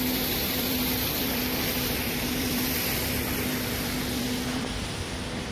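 Steady ship's machinery noise during a bilge suction test, with a low hum that fades away about five seconds in. A short dull knock comes near the end.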